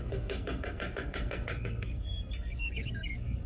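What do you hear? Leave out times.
Bird sounds.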